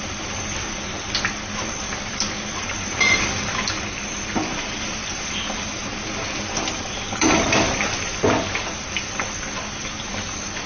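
Mostly quiet, with a few light clicks and knocks of metal tongs and a steel spatula against a frying pan as jackfruit fritters are turned in the oil. The loudest clicks come about three and a half and seven and a half seconds in.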